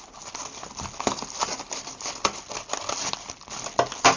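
Scissors cutting along the side of a padded paper mailer, with the paper and plastic packaging crinkling and crackling in irregular snaps as it is cut and pulled open; a sharp click near the end.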